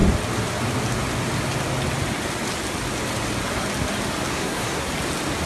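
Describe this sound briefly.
Heavy rain pouring steadily onto flooded pavement, a dense even hiss.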